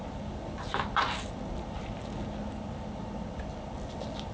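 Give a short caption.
Soft handling sounds as hands lay mango slices on whipped cream and fold and roll thin crepes on a countertop: a few soft taps and squishes.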